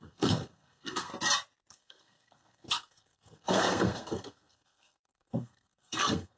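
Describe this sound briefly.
Shovel digging into dry dirt and debris: a series of irregular scrapes and dumps as clods are scooped and tossed, with a few sharper knocks of the blade against wood.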